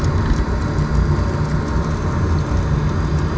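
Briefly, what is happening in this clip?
Prusa XL 3D printer running its automatic dock calibration and tool-change test, its motors moving the toolhead carriage along the gantry with a steady low hum.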